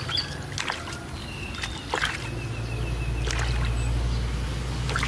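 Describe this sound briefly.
Soapy water splashing and sloshing in a plastic basin as hands wash a baby monkey.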